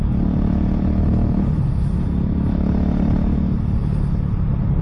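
Husqvarna 701's single-cylinder engine running steadily while riding along at road speed, over a constant rush of wind and road noise.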